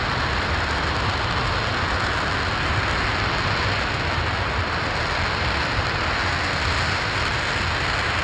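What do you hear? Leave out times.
RS-25 liquid-hydrogen/liquid-oxygen rocket engine igniting in a static test firing.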